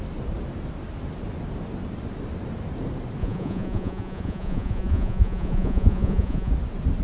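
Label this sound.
thunderstorm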